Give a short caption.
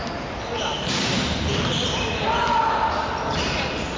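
Basketball being dribbled on a hardwood gym floor during a game, with players' voices calling out, echoing in a large sports hall.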